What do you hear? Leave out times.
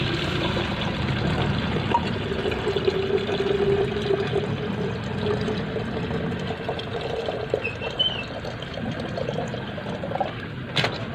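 Water running from the tap of a plastic water container into a stainless steel electric kettle, with a filling tone that slowly rises in pitch as the kettle fills.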